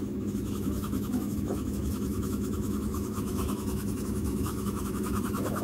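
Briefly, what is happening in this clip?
Coloured pencil shading on paper, soft scratchy strokes, over a steady low hum.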